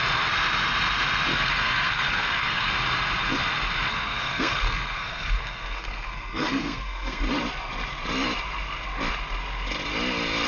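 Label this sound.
dirt bike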